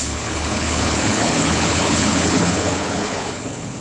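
Passing traffic on a highway: a loud, steady rushing noise that starts with a sudden jolt and eases off toward the end.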